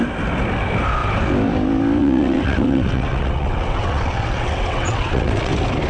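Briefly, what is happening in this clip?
Enduro motorcycle engine revving up and down as the bike is ridden off-road, the throttle opening and closing several times with short breaks.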